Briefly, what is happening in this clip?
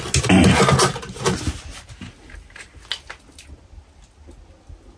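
A man clearing his throat and coughing in a few short bursts.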